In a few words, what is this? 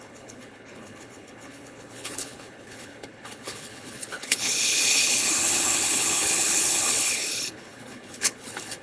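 wood lathe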